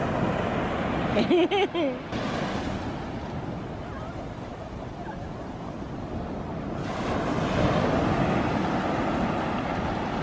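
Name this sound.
ocean waves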